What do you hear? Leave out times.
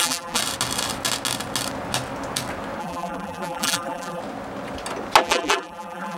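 MIG welder tacking and stitch-welding steel sheet-metal patches.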